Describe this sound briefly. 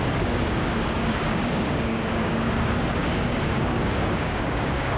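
1998 Sea-Doo GSX jet ski's two-stroke engine held at a steady high note on a top-speed run, under dense rushing spray and wind on the pole-mounted microphone.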